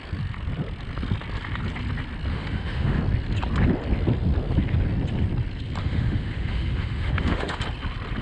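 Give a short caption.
Riding wind buffeting the action camera's microphone on a fast mountain-bike descent, over the rattle and clatter of the Radon Swoop 8.0 AL enduro bike running over rough trail.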